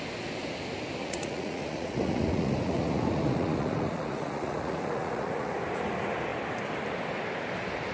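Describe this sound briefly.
Ocean surf washing steadily on the beach.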